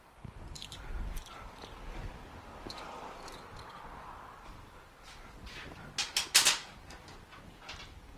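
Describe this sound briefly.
Workshop handling noises as small parts and tools are picked up and set down.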